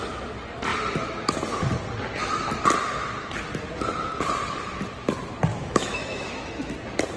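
Pickleball rally on a hardwood gym court: about a dozen sharp pocks at uneven spacing as paddles strike the plastic ball and it bounces on the floor, with sneakers squeaking on the court now and then.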